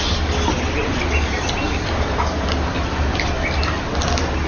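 Eating by hand: chewing and fingers working rice and fried fish, heard as small scattered clicks over a steady low hum.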